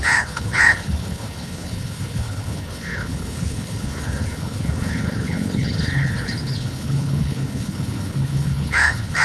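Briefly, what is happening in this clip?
A bird giving harsh cawing calls.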